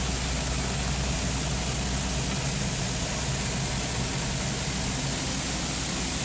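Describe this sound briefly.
John Deere 4400 combine running steadily at working speed, heard from the cab, with its unloading auger out over a trailer emptying the soybean tank: a constant drone with a low hum under a steady rushing noise.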